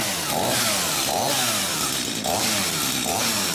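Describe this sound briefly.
Two-stroke chainsaw idling just after starting, left to warm up.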